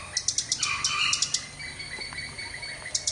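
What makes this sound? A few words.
nestling birds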